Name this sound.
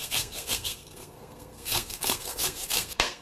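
grater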